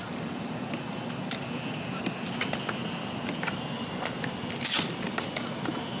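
Scattered soft smacks and clicks of baseballs caught in bare hands and dropped onto infield dirt during a catcher's soft-hands drill, about one every second. The loudest smack comes about five seconds in.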